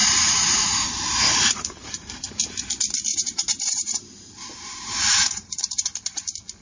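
High-voltage output of a Sharp 26-inch CRT TV's flyback transformer: a steady corona hiss for about two seconds, then the anode lead arcing to the chassis in rapid trains of sharp cracks, with a short gap and a brief hiss about four and a half seconds in.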